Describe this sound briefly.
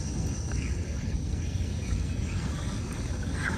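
Outdoor ambience of a wader standing in calm saltwater.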